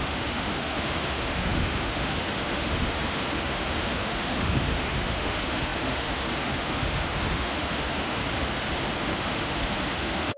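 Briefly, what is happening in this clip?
Mountain stream water rushing steadily.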